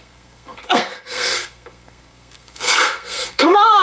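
A man straining at a one-arm pull-up: a short grunt about a second in, hard puffs of breath, and a loud strained cry near the end that rises and falls in pitch.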